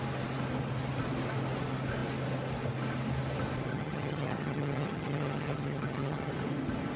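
Steady drone of burger-patty forming machinery and conveyor belts running, with a constant low hum under it.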